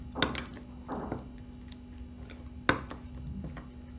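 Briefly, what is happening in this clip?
Metal spoon stirring and scraping a thick mustard-and-yogurt paste in a bowl, with irregular sharp clinks of the spoon against the bowl's side.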